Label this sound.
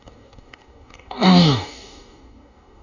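groan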